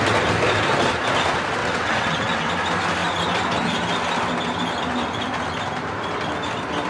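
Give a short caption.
Model diesel locomotive hauling a train of tank wagons over curved track and points.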